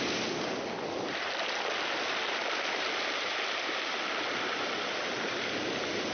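Sea surf washing up a beach: a steady rush of waves, brighter and hissier for about the first second.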